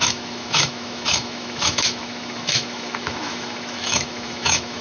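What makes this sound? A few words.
scissors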